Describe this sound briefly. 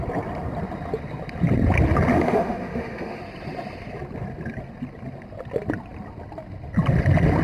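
Scuba regulator breathing heard underwater.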